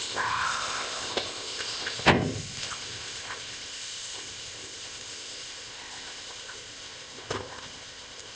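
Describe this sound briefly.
Grease fire flaring on a gas grill: burning rib fat gives a steady sizzling, crackling hiss. A few sharp knocks come through it.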